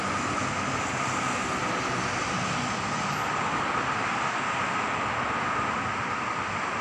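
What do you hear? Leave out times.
Steady street background noise: an even, unbroken hiss of traffic and city noise with a constant high-pitched whine running through it.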